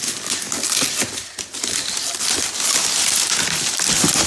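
Cardboard box being torn and pulled open by hand: tearing, rustling and scraping of cardboard with many small irregular clicks and knocks.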